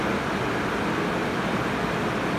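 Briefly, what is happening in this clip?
Automatic tunnel car wash running: a steady, even rush of water spray and wash machinery.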